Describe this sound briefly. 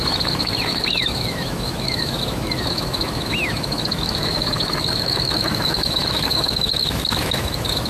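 Grey-capped greenfinch calls: short runs of rapid notes.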